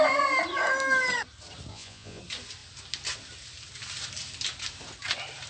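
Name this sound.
rooster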